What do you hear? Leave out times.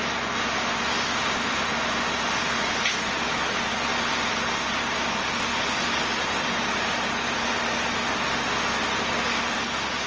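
Fire hose spraying water onto a burning pickup truck: a steady, loud rush of water, over the steady hum of a running engine.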